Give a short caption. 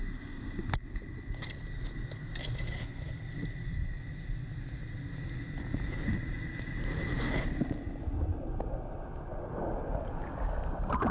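Underwater sound picked up by a diver's action camera: a dense, muffled low rumble of water against the camera, with scattered clicks and knocks as the diver handles the rocks.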